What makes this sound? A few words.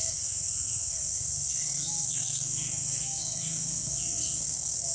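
insects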